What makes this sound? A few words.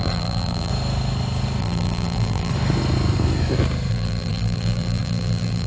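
wood planer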